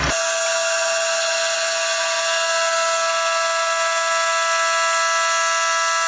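Milling machine spindle running with a high-speed-steel ball-nose end mill cutting into a clamped block under coolant: a steady high-pitched whine with several overtones that starts abruptly just after a brief broad noise at the very start.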